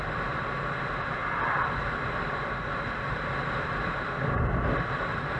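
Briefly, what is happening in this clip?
A motorcycle under way.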